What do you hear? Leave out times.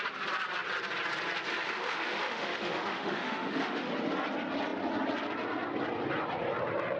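IAR 99 Soim jet trainer's single Rolls-Royce Viper turbojet, loud and steady as the aircraft manoeuvres overhead, its tone sweeping slowly up and down as it moves across the sky.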